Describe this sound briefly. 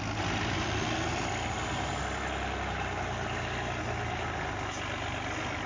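Engines of off-road trucks running under load in deep mud, the pitch rising and falling as the throttle is worked.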